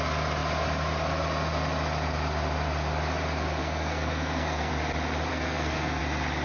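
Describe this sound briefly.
Farm tractor's diesel engine running steadily as it works through wet paddy mud.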